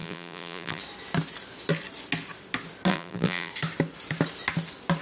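White spatula knocking and scraping against a pink plastic bowl as shredded chicken is tipped out of it into a pot of broth: a run of irregular clicks and taps, two or three a second.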